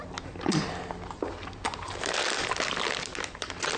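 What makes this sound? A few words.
plastic bag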